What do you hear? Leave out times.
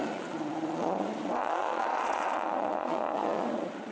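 A motorcycle and several muscle cars, Dodge Challengers among them, pulling away one after another and accelerating hard. The engines rev loudly in repeated bursts, pitch rising as they speed off.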